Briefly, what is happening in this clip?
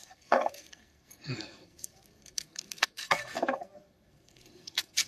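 Scattered clinks and knocks of metal cooking utensils, with birds chirping now and then in the background.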